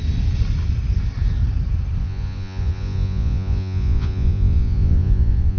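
Radio-controlled model biplane's motor and propeller running steadily as it takes off on skis from the snow and climbs away, its tone shifting partway through, over a strong low rumble.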